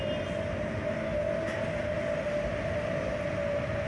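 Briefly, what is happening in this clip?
Steady machine hum holding one constant pitch over a low rumble.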